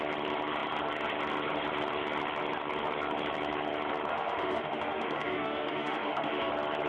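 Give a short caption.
Sécurité Civile Eurocopter EC145 rescue helicopter hovering, its turbines and rotor running steadily with a constant hum.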